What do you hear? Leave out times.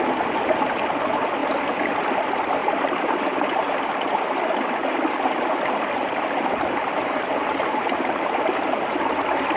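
A small rocky stream spilling over stones into a shallow pool: a steady rush of running water that never changes.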